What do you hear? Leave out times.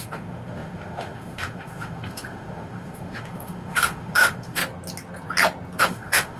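Close-miked crunching of crispy snack sticks, honey twist snacks (kkul kkwabaegi) and Cheetos, being bitten and chewed.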